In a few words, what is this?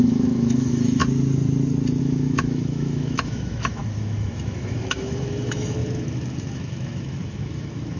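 cleaver chopping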